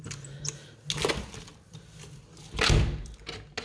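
uPVC window being worked by its handle: clicks and rattles from the handle and sash, a knock about a second in, and the sash shutting into the frame with a heavy thunk about three seconds in.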